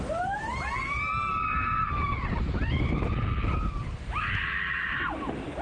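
Riders screaming on an amusement park thrill ride: one long scream after another, rising and falling in pitch and sometimes overlapping, over a steady low rumble.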